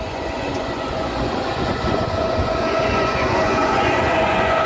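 Trenitalia E.464 electric locomotive hauling a regional passenger train approaches and passes close by. A steady whine grows louder over the rumble of the wheels on the rails as it nears.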